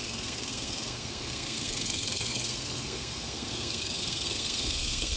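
A loud, steady high-pitched hiss that swells and fades twice, with a brief low rumble near the end.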